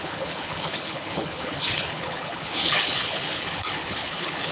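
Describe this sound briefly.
Egg-and-chicken omelette mixture sizzling steadily in hot oil in a stainless steel pan, while a steel spoon spreading it scrapes and taps against the pan now and then.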